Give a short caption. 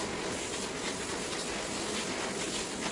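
Hot-water extraction suction through a Sapphire Scientific upholstery tool on fabric: a steady rushing hiss with a held whine.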